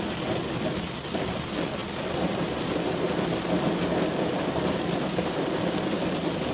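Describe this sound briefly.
Steady rain falling: an even rush of rainfall with faint scattered drop ticks over it.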